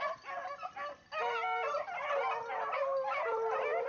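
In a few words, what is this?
beagle pack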